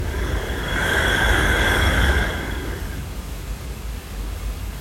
sound of inhale and exhale 1